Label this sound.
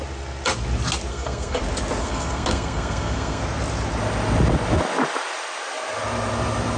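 air conditioner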